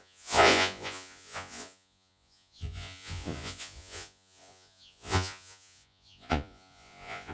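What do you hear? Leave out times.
Handling of flat-pack furniture parts as they are unpacked: irregular knocks, thuds and sharp clicks of wooden and board panels being lifted and set down.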